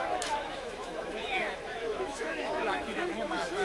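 Crowd chatter: many people talking at once in overlapping conversations, no single voice standing out.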